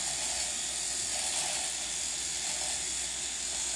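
Electric shaver running steadily against a man's moustache, cutting the hair, with an even motor sound and a high hiss throughout.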